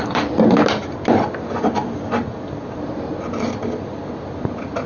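Fabric scissors picked up off a cutting mat and cutting along the edge of jacket lining: a cluster of sharp clicks and snips in the first second and a half, then fainter snipping and rustling of the fabric.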